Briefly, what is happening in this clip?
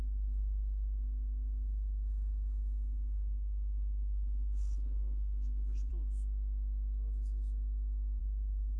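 Steady electrical mains hum, a strong 50 Hz buzz with a ladder of evenly spaced overtones, unchanging throughout.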